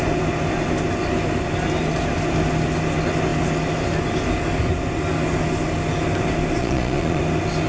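Steady cabin noise inside a Boeing 747-400 taxiing on the ground: the jet engines running low, a low drone with a fainter higher hum over a rumbling rush.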